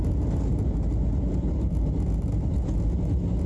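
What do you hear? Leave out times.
Loud, steady low rumble of an airliner's jet engines and rushing air heard inside the passenger cabin.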